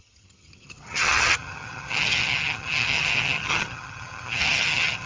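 Snow shovel scraping and pushing snow right beside the microphone: a run of loud, rough scrapes starting about half a second in.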